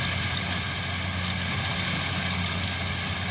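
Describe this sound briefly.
Diesel-powered mobile crushing and screening plant running: a loud, constant deep drone of engines and machinery, steady throughout.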